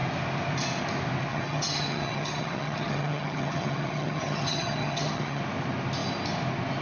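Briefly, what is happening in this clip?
Steady roar of the gas-fired glass furnace and glory hole, with scattered sharp metallic clinks of steel blowpipes and glassmaking tools, about eight of them.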